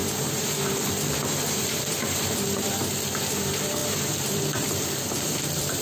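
Sliced mushrooms, cabbage, carrot and onion sizzling steadily in butter in a nonstick pan, stirred with a wooden spatula that gives a few light scrapes and taps against the pan.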